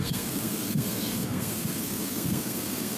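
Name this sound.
airbrush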